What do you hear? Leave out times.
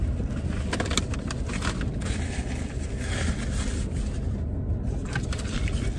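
Foil burger wrapper and takeout packaging crinkling and rustling, with chewing, over a steady low hum.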